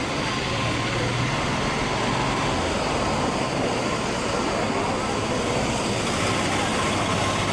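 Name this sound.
vehicle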